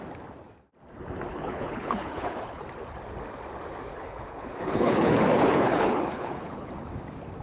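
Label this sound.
sea waves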